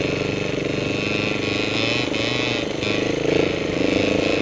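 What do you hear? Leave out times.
Trial motorcycle engine running on a trail ride, its revs rising and falling with the throttle, with a few short knocks.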